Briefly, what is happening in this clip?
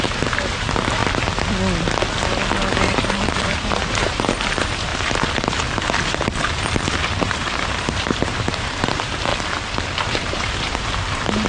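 Heavy rain falling: a steady hiss with many sharp, close taps throughout.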